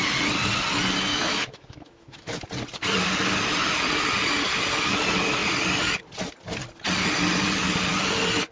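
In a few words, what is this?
reciprocating saw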